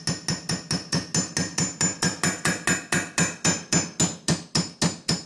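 Small hammer tapping rapidly and evenly, about five strokes a second, each with a light metallic ring, driving an AR-15 gas tube roll pin into the front sight base through a roll pin holder. The tapping stops at the end.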